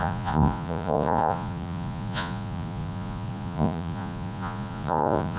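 Handling a comic book and its packaging on a tabletop: a few light clicks and rustles, with a sharper knock under half a second in and a louder rustle a little after four and a half seconds in.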